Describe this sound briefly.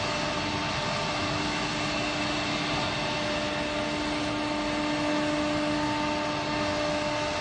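Three-head CNC wood router cutting and engraving a wooden board: the spindles run with a steady whine over the hiss of the bits cutting wood.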